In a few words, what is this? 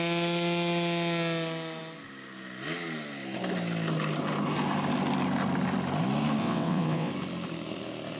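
model airplane engine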